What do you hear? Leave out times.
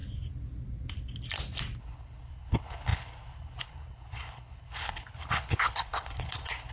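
Plastic kids' Spider-Man light-up watch being handled: scattered, irregular clicks and taps of hard plastic as the strap is fastened through its buckle and the flip-up cover is pressed, with light rustling between them.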